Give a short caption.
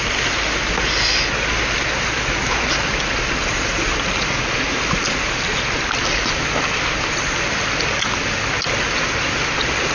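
Eating sounds of a person eating braised pork with a metal spoon.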